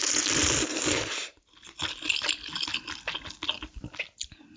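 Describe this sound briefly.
Close-miked chewing and wet mouth sounds of eating spicy malatang noodles and broth.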